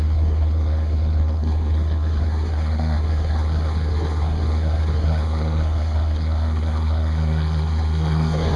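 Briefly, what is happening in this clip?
Single-engine light aircraft's piston engine and propeller droning steadily, heard inside the cabin during the takeoff roll and climb-out.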